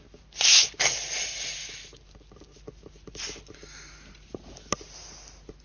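A short, loud hiss about half a second in, then a softer hiss lasting about a second, followed by a brief hiss and a few light clicks and taps.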